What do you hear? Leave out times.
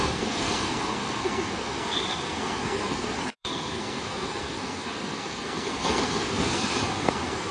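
Steady rush of water pouring down a steep rock water slide into a pool.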